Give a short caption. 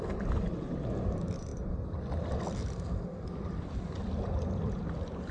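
Steady wind rumble buffeting the microphone.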